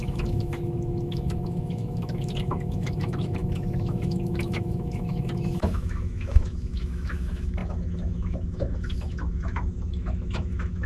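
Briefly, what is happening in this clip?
A small boat's motor hums steadily at trolling speed.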